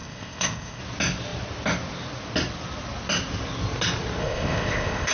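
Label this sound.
footsteps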